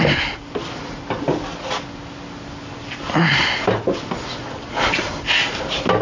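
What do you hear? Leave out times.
A man's heavy breathing.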